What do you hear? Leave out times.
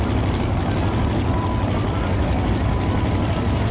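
The supercharged engine of a light modified pulling tractor idling steadily and loudly with a low, even rumble.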